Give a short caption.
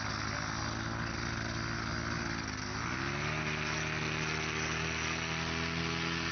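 Paramotor engine and propeller.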